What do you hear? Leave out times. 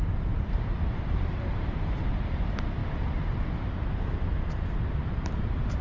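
Wind buffeting the camera's microphone: a steady low rumbling rush with a few faint light clicks.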